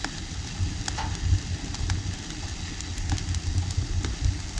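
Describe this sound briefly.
Wood fire burning in a closed wood stove: faint crackling and hiss with scattered small irregular pops.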